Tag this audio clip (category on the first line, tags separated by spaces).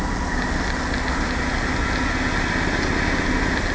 Soundscapes > Nature
field-recording phenological-recording raspberry-pi soundscape natural-soundscape weather-data alice-holt-forest Dendrophone modified-soundscape artistic-intervention sound-installation nature data-to-sound